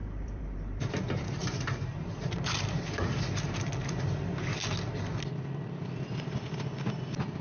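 Kitchen handling sounds: paper cupcake liners crinkling and light clicks against a metal baking tray, over a steady low hum.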